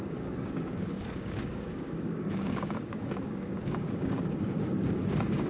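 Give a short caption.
Car driving along a city street: a steady low rumble of road and engine noise.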